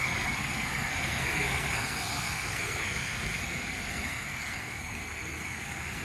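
High-pressure water jet from a self-serve car wash wand hitting a pickup truck's body panels: a loud, steady hiss. The wand is set to wash soap, but only plain water is coming out.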